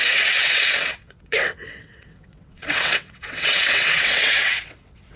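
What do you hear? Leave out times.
A woman's sneezing fit from a cold: a dozen or more sneezes in quick succession.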